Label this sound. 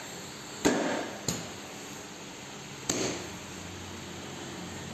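motorcycle seat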